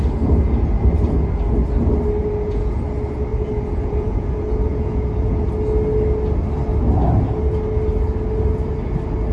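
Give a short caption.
Interior running noise of a Class 720 electric multiple unit at speed: a steady low rumble of wheels on rail with a steady hum from the electric traction equipment.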